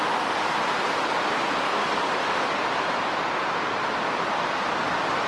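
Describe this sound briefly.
Steady rushing noise of road traffic, an even roar with no single vehicle standing out.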